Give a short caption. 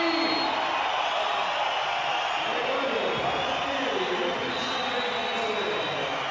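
A commentator talking over the steady noise of a crowd of spectators at a swimming race.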